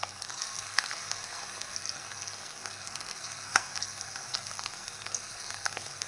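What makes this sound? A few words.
deep frying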